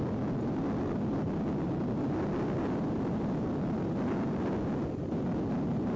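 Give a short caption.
Moped engine running steadily at cruising speed, mixed with loud wind rush on the microphone.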